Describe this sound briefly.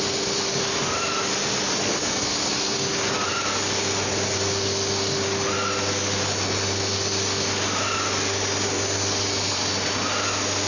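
Kolbus DA 240 hardcover casemaker running in production.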